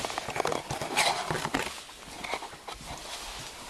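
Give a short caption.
Cardboard thermostat box being handled and turned over in the hands.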